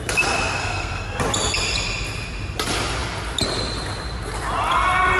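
Badminton rally: several sharp cracks of rackets striking a shuttlecock, about a second apart, with short high squeaks of court shoes on the floor between hits.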